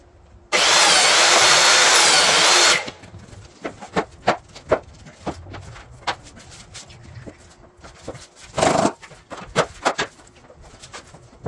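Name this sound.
power tool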